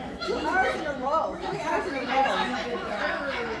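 Indistinct chatter: several voices talking, away from the microphone, in a large indoor hall.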